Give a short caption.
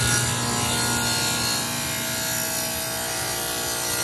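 Table saw running with its motor humming steadily while its blade cuts a small piece of wood fed along the fence.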